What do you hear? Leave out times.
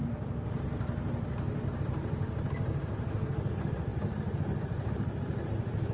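A 2012 John Deere Gator utility vehicle's engine running steadily while driving, a continuous low rumble, with the tractor ahead running in the mix.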